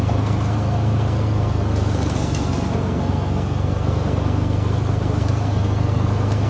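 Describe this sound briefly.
UTV engine running steadily under way.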